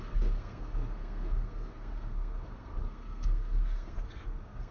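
Fire engine's engine running at idle close by: a steady hum over an uneven low rumble, with a few faint clicks about three and a half to four seconds in.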